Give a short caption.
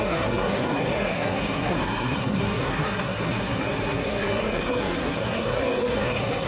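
A steady, even rumbling ambience, with faint held tones that come and go over it.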